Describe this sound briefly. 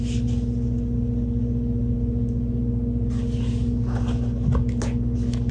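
A steady low electrical hum, with faint rustles and a few light taps as a hardcover book is turned over and opened by hand.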